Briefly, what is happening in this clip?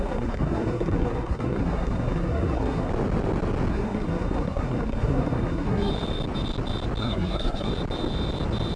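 Wind buffeting the microphone over the steady running of a Hero Honda Karizma motorcycle's single-cylinder engine, cruising at an even speed on the highway.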